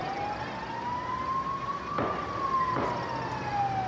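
A siren wailing, slowly rising and then falling in pitch, with two gunshots cracking out about two and three seconds in.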